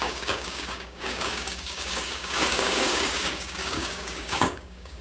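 Clear plastic packaging bag crinkling and rustling as it is pulled off a baby bouncer's fabric seat and frame, loudest about three seconds in, with a short knock near the end.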